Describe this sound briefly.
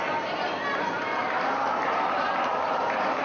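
Spectators' voices and chatter filling an indoor athletics hall, steady and without clear words, as runners near the finish of a race.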